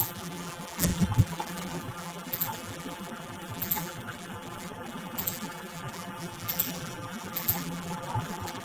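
Computer mouse clicking: six sharp double clicks spaced about a second apart, each pair a tenth of a second apart, with a few soft low knocks just over half a second in.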